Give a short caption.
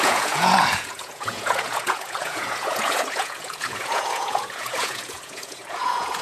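Spring water trickling and splashing into a small pool, with short, irregular splashes.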